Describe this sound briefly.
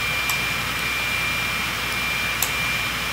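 A few faint clicks of a computer mouse and keyboard.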